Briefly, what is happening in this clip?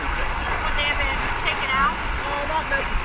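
Steady rush of river water through rapids around the raft, with a low wind rumble on the microphone and faint voices talking under it.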